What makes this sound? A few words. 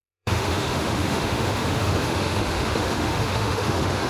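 stream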